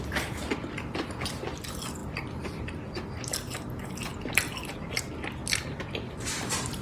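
Close-miked eating sounds of a fried chicken sandwich being chewed: a steady run of small wet mouth clicks and crunches. There is a low thump near the end.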